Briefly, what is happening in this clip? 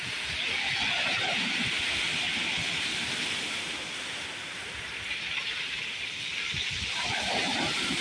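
Sea waves breaking on a pebble beach and washing up over the stones as a steady hissing rush.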